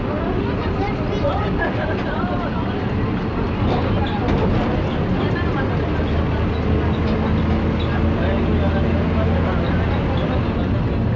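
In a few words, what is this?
bus engine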